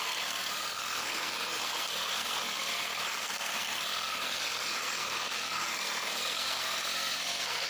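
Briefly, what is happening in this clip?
Brush cutter's small engine running at high speed while its spinning nylon-line head cuts tall grass.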